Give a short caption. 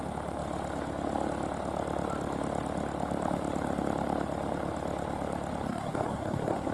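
Cessna 150J's four-cylinder Continental O-200 engine idling, propeller turning.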